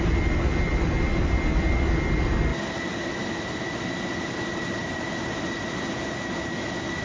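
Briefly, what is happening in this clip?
Steady industrial noise of a steel strip processing line: a constant rush of blowers and motors with a thin high whine over it. The mix changes abruptly several times, now heavier and lower, now lighter and hissier.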